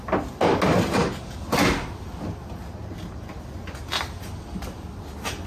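A quick run of hard knocks and clunks about half a second in, one more about one and a half seconds in, then a few faint clicks.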